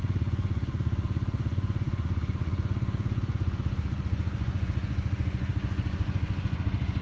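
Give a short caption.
Tractor engine running steadily at working speed in a hay field.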